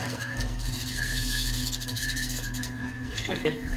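Rattlesnake shaking its tail rattle, a continuous dry buzz that starts about half a second in: the snake's defensive warning.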